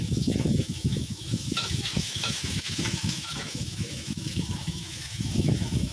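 Sliced shallots frying in hot oil in a wok, a steady sizzle with irregular scrapes and knocks of cooking at the pan.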